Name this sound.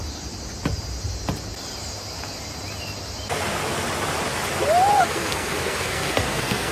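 stream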